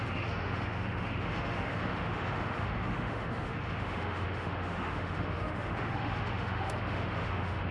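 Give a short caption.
Strong wind on the microphone as a steady low rumble and hiss.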